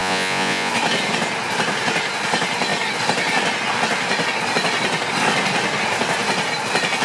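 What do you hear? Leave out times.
Horn of a WAP-7 electric locomotive, its last note dropping in pitch as the engine passes.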